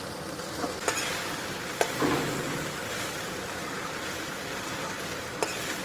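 Flattened rice (poha) sizzling in hot oil with onion, chilli and peanuts in a metal kadhai, stirred with a steel spoon that clinks sharply against the pan a few times.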